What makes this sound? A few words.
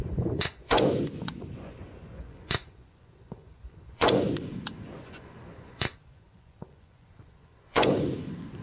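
rifle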